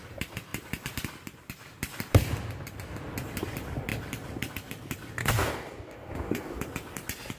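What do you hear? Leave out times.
Fireworks launching at close range.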